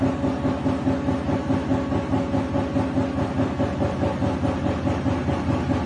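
CNC turret punch press nibbling contours in sheet metal: a rapid, even train of punch strokes over a steady machine hum, which stops at the very end.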